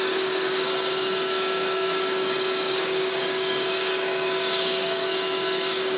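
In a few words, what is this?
jointer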